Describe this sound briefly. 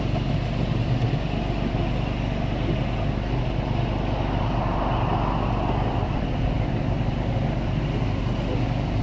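Miniature railway train running steadily along its track, heard from a passenger carriage: a continuous low rumble from the locomotive and wheels.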